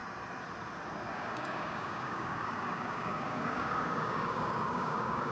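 Distant engine noise: a steady rush that swells over a few seconds and eases slightly near the end, with a faint high tick about one and a half seconds in.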